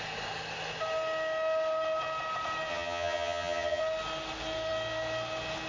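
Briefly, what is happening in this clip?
CNC router's high-speed spindle running with a steady high whine over a constant hiss.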